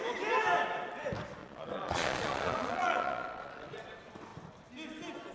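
Footballers shouting to each other across an indoor pitch, their voices echoing in the big hall, with ball kicks thudding; the sharpest kick comes about two seconds in.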